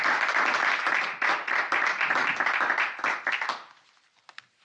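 Applause from a small group of people, dense clapping that dies away about four seconds in, followed by a few faint taps.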